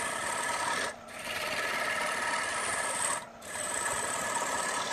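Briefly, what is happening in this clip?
A hand-held gouge cutting a spinning wood blank on an electric wood lathe: a steady scraping, shaving noise over the hum of the lathe.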